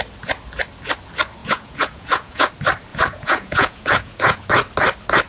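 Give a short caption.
Pencil drawing on paper.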